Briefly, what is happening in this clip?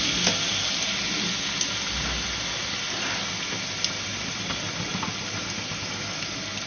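Gram-flour pakora batter with mashed aubergine hitting hot oil in a kadai.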